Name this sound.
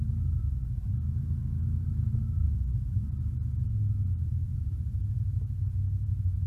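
ATV engine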